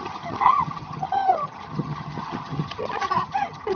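Children splashing and wading through a shallow snowmelt puddle, water sloshing and spattering around their feet. Several short, high-pitched children's shouts and squeals come over the splashing.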